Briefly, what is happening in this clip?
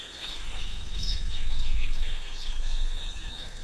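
Outdoor ambience with birds chirping.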